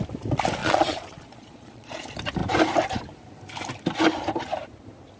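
Water splashing and sloshing in about four bursts, roughly a second apart, as the catch of prawns and fish is scooped up with water.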